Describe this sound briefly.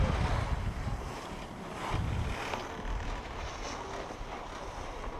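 Wind buffeting the microphone of a camera riding on an open chairlift chair.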